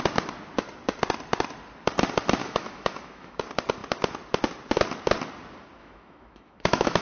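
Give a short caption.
Fireworks going off: dense volleys of sharp bangs and crackles.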